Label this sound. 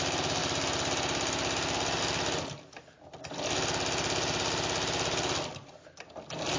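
sewing machine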